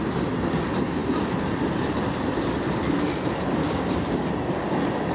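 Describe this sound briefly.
Freight train cars (covered hoppers and tank cars) rolling past, steel wheels rumbling steadily and clicking over the rail joints, loud throughout.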